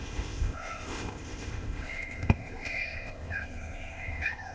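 Tabby cat meowing: one short meow about half a second in, then a run of repeated meows from about halfway through, the last one rising and then falling. A single sharp click comes just before the run.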